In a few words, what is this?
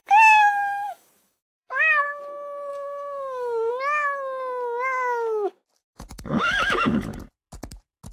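horse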